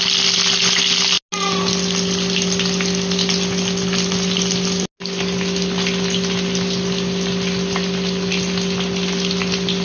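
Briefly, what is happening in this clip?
Whole fish shallow-frying in oil on a cast-iron tawa: a steady sizzle with fine crackles.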